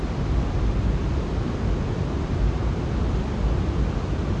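Flowing river water: a steady, even rush of moving water.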